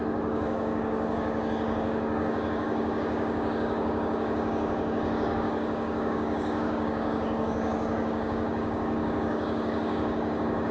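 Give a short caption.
Steady machine hum made of several constant tones, running unchanged throughout.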